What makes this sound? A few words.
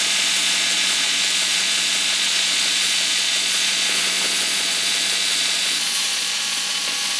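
welding arc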